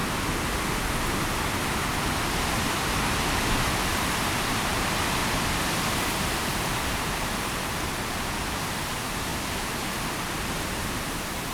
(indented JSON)
{
  "title": "laaksum: wäldchen - the city, the country & me: copse",
  "date": "2011-07-02 16:08:00",
  "description": "wind blowing through the trees, voices\nthe city, the country & me: july 2, 2011",
  "latitude": "52.85",
  "longitude": "5.41",
  "altitude": "1",
  "timezone": "Europe/Amsterdam"
}